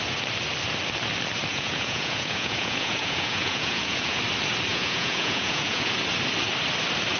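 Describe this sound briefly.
Rainstorm: heavy rain falling in a steady hiss.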